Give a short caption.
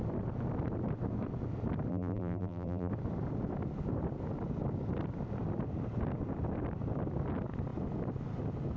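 Steady, loud wind rush buffeting the microphone of a motorcycle rider moving at speed.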